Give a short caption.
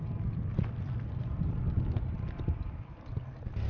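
Wind rumbling on the microphone and bicycle tyres rolling over loose gravel as an e-bike is ridden along.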